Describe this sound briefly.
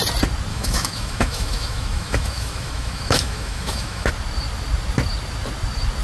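Irregular dull knocks of a wooden pole tamping earth around bamboo posts.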